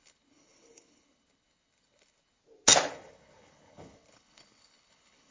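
A single shot from an Air Arms S510 TDR pre-charged air rifle firing a .22 pellet, a sharp crack with its power turned down. A lighter click follows about a second later. Before the shot a pigeon coos faintly.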